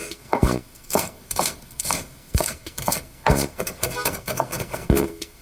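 Kitchen knife mincing Italian parsley on an end-grain wooden chopping board: sharp chopping strikes of the blade on the wood, about two a second at an uneven pace.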